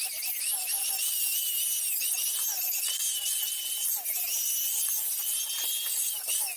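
Angle grinder with an abrasive disc grinding a steel cleaver blade: a high whine that wavers in pitch as the disc is pressed on and eased off the metal, over a steady hissing grind.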